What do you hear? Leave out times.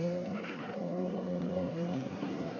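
Ford Escort Mk2 rally car's engine revving hard as the car accelerates away.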